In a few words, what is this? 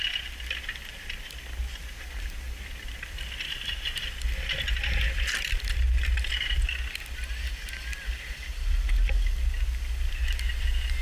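skis on snow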